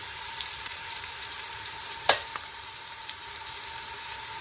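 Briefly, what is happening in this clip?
Chopped onions, green chillies and curry leaves sizzling steadily in hot oil in a frying pan.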